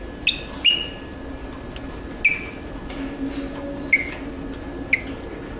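A small caged bird chirping: five short, sharp, high chirps spaced irregularly over about five seconds, with a faint steady hum behind them.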